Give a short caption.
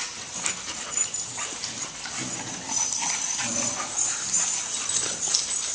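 Two English bulldogs play-fighting face to face, making short, irregular dog noises throughout.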